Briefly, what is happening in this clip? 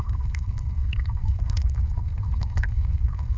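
Shallow river current flowing over rocks, heard underwater: a steady low rumble with a fainter wash above it and faint, scattered ticks.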